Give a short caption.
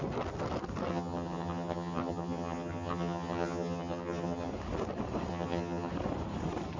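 Engines of a large column of motorcycles riding together, heard from one of the bikes, with wind rushing over the microphone.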